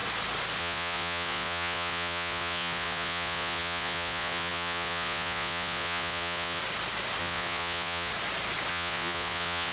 Pubu Road, Wulai Dist., New Taipei City - Sound of water and Birds
Sound of water, Birds call, Track construction
Zoom H2n MS+ XY